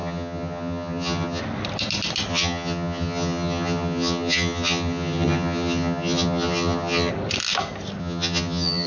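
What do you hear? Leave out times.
A quick run of sharp clicks from a hand crimping tool working on a wire terminal.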